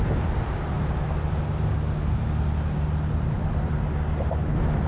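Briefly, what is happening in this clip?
An engine running at a steady speed, a low drone with an even hum.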